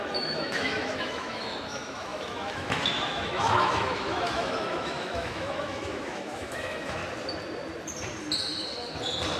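Indoor football match in a sports hall: the ball being kicked and bouncing off the hall floor, several knocks, and short high squeaks of trainers on the floor, mostly near the end. Players and spectators call out throughout, all echoing in the large hall.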